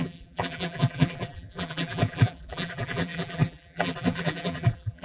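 A round coin-like scratcher rasping the coating off a scratch-off lottery ticket: rapid scratching in passes about a second long, with brief pauses between.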